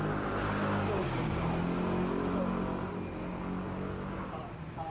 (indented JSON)
{
  "title": "Ln., Yanji St., Tucheng Dist., New Taipei City - Motorcycle repair shop",
  "date": "2012-02-16 15:07:00",
  "description": "Motorcycle repair shop, Traffic Sound\nZoom H4n +Rode NT4",
  "latitude": "24.98",
  "longitude": "121.47",
  "altitude": "26",
  "timezone": "Asia/Taipei"
}